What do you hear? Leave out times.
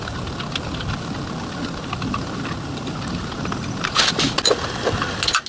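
Small metal clicks and taps as a hex key and fittings are worked loose on a model locomotive boiler's backhead.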